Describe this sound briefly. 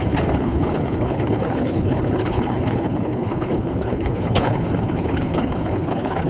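Road vehicle driving at a steady pace, heard from inside the cab: a steady engine hum under tyre and road noise.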